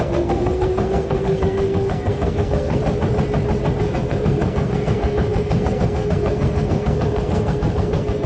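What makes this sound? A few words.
treadmill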